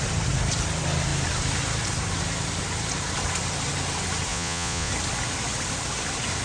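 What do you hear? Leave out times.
Rainwater running into a curbside storm-drain grate as a leaf clog is cleared: a steady rushing trickle, with a few splashes from a hand working at the grate in the water.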